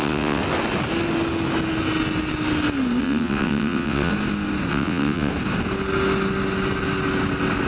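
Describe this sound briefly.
Kawasaki ZX-10R inline-four sport-bike engine under a hard acceleration.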